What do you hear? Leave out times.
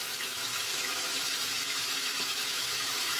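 Marinated chicken pieces deep-frying in hot mustard oil in a steel kadhai.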